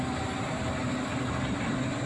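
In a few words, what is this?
crane engine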